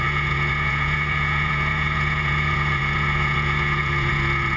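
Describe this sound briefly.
Microlight trike's engine and propeller running steadily in flight, with noise of the air over the wing.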